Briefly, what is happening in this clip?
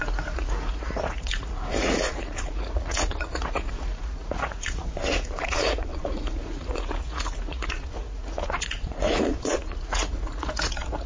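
Close-miked chewing and wet mouth sounds of someone eating rice and braised pork belly, with many small clicks scattered throughout.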